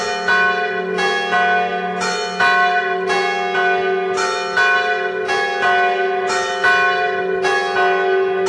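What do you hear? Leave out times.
Church bells tolling a death knell (glas), heard up close in the belfry: the big bell swings in full peal with the smaller bells tolled alongside.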